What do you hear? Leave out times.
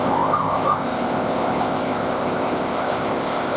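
Ocean surf breaking close by: a steady, even rush of whitewater.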